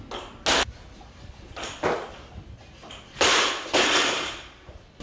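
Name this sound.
breathing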